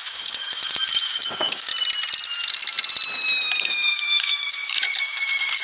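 Woven plastic house wrap crackling and rustling in quick irregular clicks as it is pulled and handled against the wall framing. A faint high tone glides slowly down in pitch behind it.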